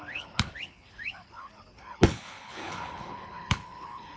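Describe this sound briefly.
Fireworks show.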